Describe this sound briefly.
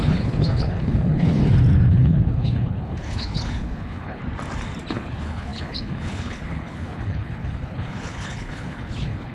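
Low rumble of wind and handling noise on the microphone while a hooked largemouth bass is played on a baitcasting rod and reel.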